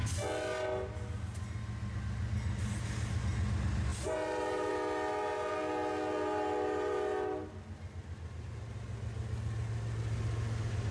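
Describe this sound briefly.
Freight train's diesel locomotive horn sounding several tones at once.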